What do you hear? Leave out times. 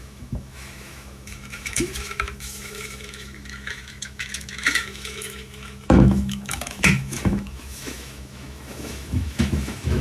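Handling noise from drinking out of a lidded tumbler and moving the phone: scattered knocks and clicks.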